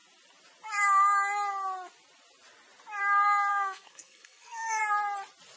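Domestic cat meowing while being scratched on the head: the end of one meow right at the start, then three drawn-out meows of about a second each, evenly spaced about two seconds apart, each at a fairly steady pitch.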